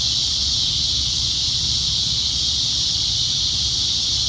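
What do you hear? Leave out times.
Steady, unchanging high-pitched hiss with a faint low rumble underneath.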